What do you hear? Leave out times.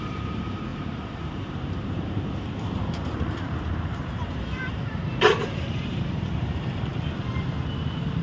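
Roadside street ambience.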